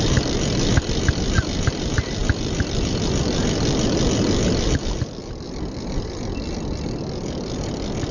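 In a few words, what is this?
fishing reel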